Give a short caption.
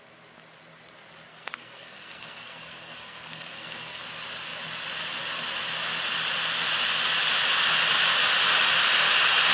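Wheat-based organic absorbent loaded with potassium nitrate burning in a very energetic self-propagating reaction, the nitrate oxidizer feeding the wheat as fuel.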